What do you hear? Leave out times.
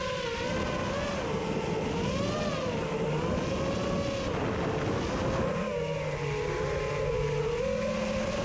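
Racing quadcopter's four iFlight Xing 2207 2450kv brushless motors and 5-inch props whining, recorded onboard.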